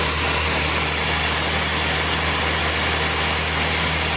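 Ninja blender motor running steadily at full speed, blending a smoothie of almond milk, spinach and berries: a constant whir with a low hum underneath.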